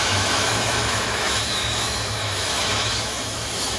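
Oxy-acetylene cutting torch burning through steel plate: a steady hissing roar from the flame and the cutting-oxygen jet.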